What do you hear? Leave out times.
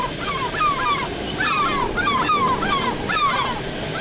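A flock of crows calling over and over, many short downward-sliding caws overlapping, over a steady low background hum.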